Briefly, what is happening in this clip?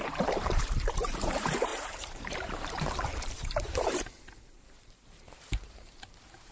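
Paddling an inflatable canoe: paddle splashes and small knocks against the hull.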